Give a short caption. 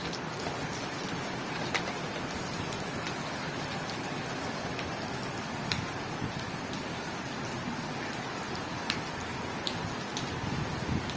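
Steady rain falling on a wet tiled rooftop: a constant hiss sprinkled with sharp ticks of individual drops.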